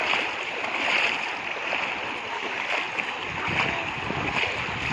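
Shallow pond water sloshing and splashing as many people wade through it, pushing bamboo plunge-basket fish traps; a steady wash of water noise that swells again and again with the wading.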